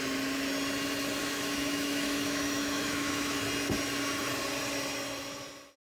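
Electric hand mixer running at a steady speed, its beaters whirring in a stainless steel bowl as the wet cake ingredients and oil are beaten together. A single knock about three and a half seconds in; the sound cuts off suddenly near the end.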